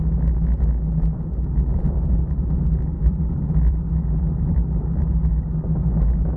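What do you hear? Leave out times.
Steady low rumble of wind and road noise on a bicycle-mounted camera riding over rough, cracked pavement, with scattered small clicks and rattles from the bumps.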